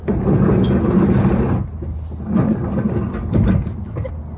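Hobie 16 catamaran hull scraping and sliding against the dock as it is shoved off, in two rough grinding pushes, with a sharp knock about three and a half seconds in.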